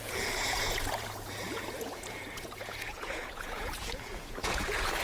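Pond water sloshing and splashing around a person wading through it, with a hand dipping into the water near the start.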